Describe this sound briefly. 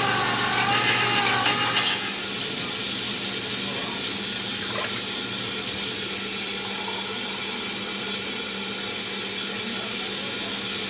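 Beef broth and water poured from cans into a hot stainless-steel stew pot, with a steady hiss from the pot.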